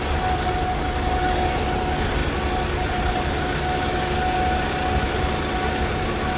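Intermodal gantry crane running overhead while handling a container: a steady machinery rumble with a steady whine over it that fades out near the end.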